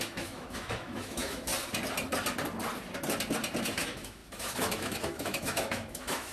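Rocker-arm spot welder firing a quick series of welds on stainless steel sheet, each weld a sharp crackle of spatter, with a brief lull about halfway through.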